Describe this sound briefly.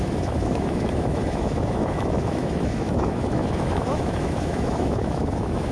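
Steady rumble of a motorboat underway, with wind buffeting the microphone.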